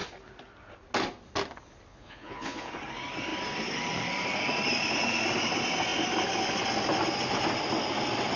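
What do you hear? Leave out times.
Several sharp plastic clicks and knocks as the toy truck's container door is handled.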